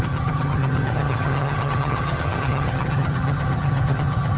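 Farm tractor's diesel engine running steadily, with a knocking clatter, while pulling a plough.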